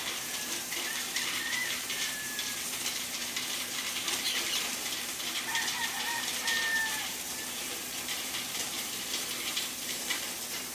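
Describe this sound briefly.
Corn sheller running steadily: a continuous metallic clatter and rattle of shelling corn over a steady machine hum.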